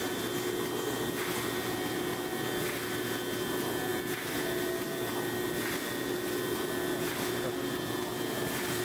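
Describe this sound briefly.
Plastic bag-making machine with wicketer running.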